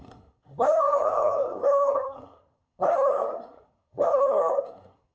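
Beagle barking on guard at the door: a long two-part bark starting about a second in, then two more long, drawn-out barks.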